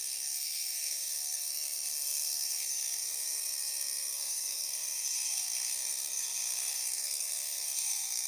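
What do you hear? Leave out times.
Homemade battery-powered mini grinder, a small DC motor with a thin cutting disc, cutting through a steel nail: a high hissing grind over the motor's whine, which dips and rises in pitch as the disc bites.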